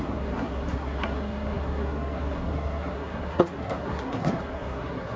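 Steady low mechanical hum in a workshop, with a few light metallic clinks as steel clutch drums and clutch plates from an automatic transmission are moved about on the bench.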